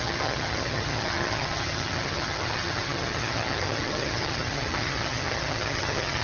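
Steady rushing room noise of a large, echoing atrium, with a constant low hum and faint, indistinct voices in the background.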